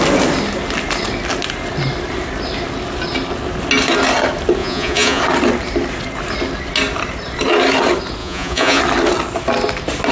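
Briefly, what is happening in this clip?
A metal spoon stirring meat in a large aluminium pot, scraping and knocking against the pot in quick, irregular strokes, with food sizzling underneath.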